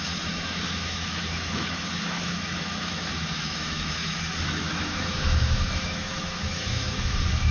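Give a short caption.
Pressure washer running.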